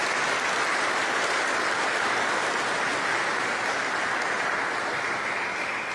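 Audience applauding: steady, dense clapping that starts to die away near the end.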